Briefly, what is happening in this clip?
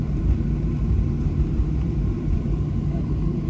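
Boeing 737-800 rolling on the ground after landing, heard inside the cabin: a loud, steady low rumble from its CFM56 engines and wheels.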